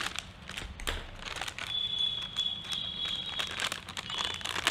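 Plastic foil snack packet crinkling as it is torn open, possibly with the teeth, in a run of short irregular crackles.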